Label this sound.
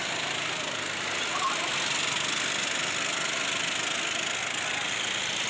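go-kart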